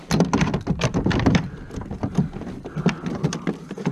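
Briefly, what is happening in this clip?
A clatter of knocks, taps and rattles on a plastic kayak as things are handled on deck.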